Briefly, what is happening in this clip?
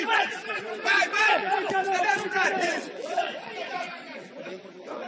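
Several people talking and calling out at once, the words indistinct.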